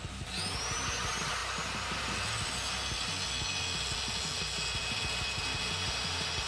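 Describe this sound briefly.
Angle grinder with a cutoff wheel cutting through half-inch threaded metal pipe held in a vise, a steady high-pitched whine.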